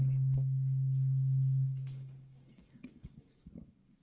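Loud steady low hum through the PA while a microphone is handed over, fading away about two seconds in. Faint microphone handling clicks and rustles follow.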